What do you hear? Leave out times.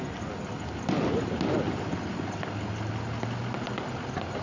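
Fireworks going off.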